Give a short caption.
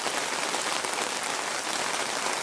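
Heavy thunderstorm rain pouring steadily, a dense, even hiss of falling drops.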